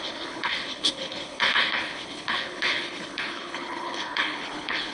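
Chalk writing on a chalkboard: irregular sharp taps as the chalk strikes the board, with light scratching between strokes.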